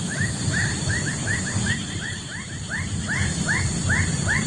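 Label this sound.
animal chirps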